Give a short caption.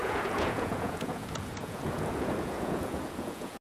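Heavy rain hissing steadily.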